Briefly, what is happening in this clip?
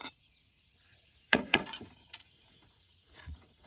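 Scattered knocks and clatters of a pie iron and a toasted sandwich being handled on a plastic cutting board, a few of them sharp and loud.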